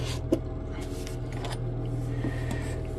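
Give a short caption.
A few small clicks and taps as a cardboard salt canister is picked up and tipped over a spoon, over a steady low hum.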